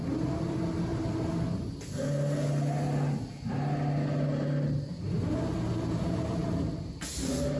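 CNC router axis drive motors whining as the gantry and spindle head make a series of rapid traverse moves for an automatic tool change, each move a steady pitched whine that rises briefly as it starts. About seven seconds in comes a short hiss of compressed air, typical of the pneumatic tool-change system.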